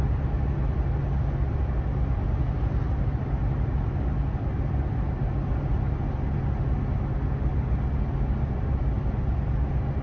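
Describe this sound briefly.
Steady low rumble of a car driving along a paved road, engine and tyre noise heard from inside the cabin.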